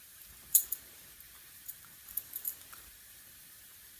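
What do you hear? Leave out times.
Scattered light clicks and jingles as a small dog noses at a fidget spinner held on an open hand.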